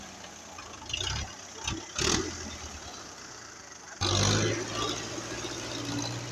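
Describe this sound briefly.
Belarus 510 tractor's diesel engine running steadily under load while pulling a spring-tine cultivator through the soil.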